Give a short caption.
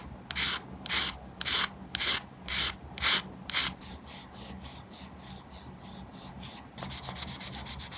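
Sanding on a plastic model kit part.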